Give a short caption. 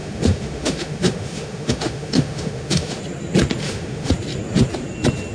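A hand digging tool jabbing into loose soil in a hole.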